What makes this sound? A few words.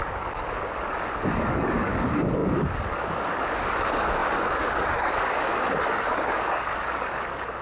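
waves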